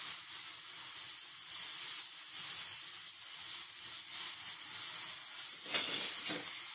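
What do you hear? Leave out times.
Oxy-fuel cutting torch cutting a circle through thick steel plate: a steady, even hiss of the flame and cutting-oxygen jet.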